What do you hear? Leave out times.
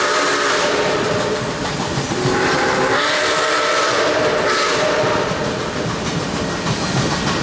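Nickel Plate Road 765, a 2-8-4 Berkshire steam locomotive, sounding its chime steam whistle.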